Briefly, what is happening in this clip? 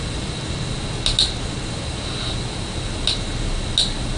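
Computer mouse buttons clicking: about a dozen short, sharp clicks spread through, several of them in quick pairs like double-clicks, over faint room tone.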